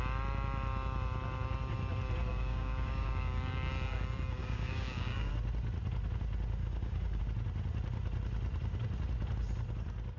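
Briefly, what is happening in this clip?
Polaris RZR side-by-side engine running, its pitch wavering up and down and fading away.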